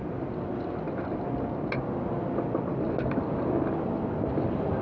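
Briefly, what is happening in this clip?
Steady wind and water noise aboard a Sonar keelboat sailing downwind under spinnaker, with a few sharp clicks.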